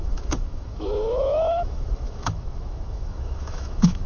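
A bird gives one rising call lasting just under a second, about a second in, heard under the nest and described as a funny call. A few sharp clicks come before and after it over a steady low rumble.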